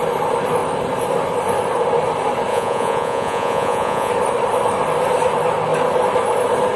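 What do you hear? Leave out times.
Passenger train running steadily along the track, heard from the rear of the train: continuous rolling noise of wheels on rail with a steady hum.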